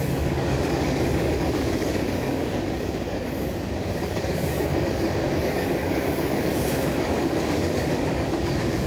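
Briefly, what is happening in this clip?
Freight train cars rolling past on the rail: a loud, steady rumble of steel wheels and cars.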